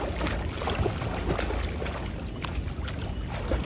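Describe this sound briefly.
Pool water splashing as a swimmer swims front crawl away, arms and kicks churning the surface.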